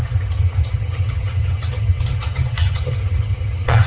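Computer keyboard typing: scattered light key clicks, then one sharper, louder keystroke just before the end as the command is entered.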